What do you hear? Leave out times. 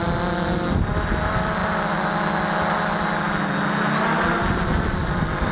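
DJI F450 quadcopter's motors and propellers buzzing, heard from the camera on board, their pitch rising and falling as the throttle changes.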